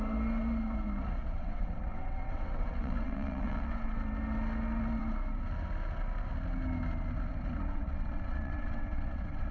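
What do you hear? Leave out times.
Caterham Roadsport sports car's engine at full throttle on track, the revs climbing and dropping again and again as the driver runs up and down the gears, heard from the open cockpit with heavy wind and road rumble.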